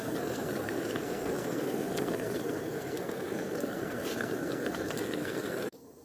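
Hot oil sizzling and crackling steadily as chicken lollipops deep-fry in a pan. The sizzle stops abruptly about five and a half seconds in.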